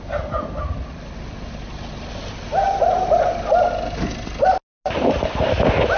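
An animal's short, even-pitched hooting calls repeated in little groups: two just under half a second in, then four or five more between about two and a half and four and a half seconds in. Loud rustling and knocking of a phone being handled comes in the last second or so.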